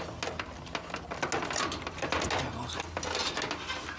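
Screwdriver working a screw loose on the defrost control board mount inside a heat pump's sheet-metal cabinet: a run of irregular metallic clicks and scrapes.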